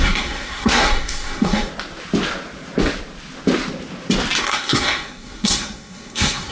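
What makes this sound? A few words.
footsteps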